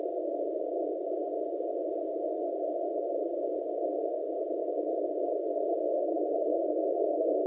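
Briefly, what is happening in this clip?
Icom IC-7200 shortwave receiver hissing with band-limited static through a narrow CW filter on the 20 m NCDXF beacon frequency.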